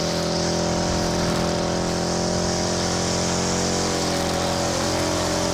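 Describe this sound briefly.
Gas string trimmer engine running at high throttle while its line cuts grass.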